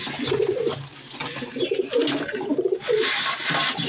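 Domestic pigeons cooing over and over, their calls overlapping. Between about two and a half and three and a half seconds in, a rushing rattle of grain is poured into a feeder tray.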